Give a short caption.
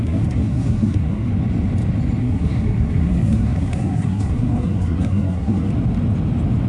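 Steady low rumble of engine and airflow noise heard inside the cabin of an Airbus A320-232 on its descent, with its IAE V2500 engines. The noise holds even throughout.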